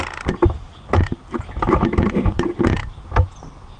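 Irregular crunching knocks, about three a second: footsteps on a dry pine-needle forest floor as the camera moves in, dying away after about three seconds.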